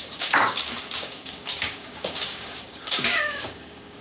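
A dog giving two short whining cries, about half a second in and about three seconds in, the second sliding down in pitch.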